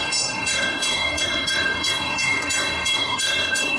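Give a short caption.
Approaching diesel freight locomotive's air horn sounding a chord.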